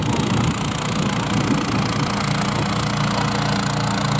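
Small engine of a motorized snow track running steadily as it tows a rider's sled and a second sled across the snow.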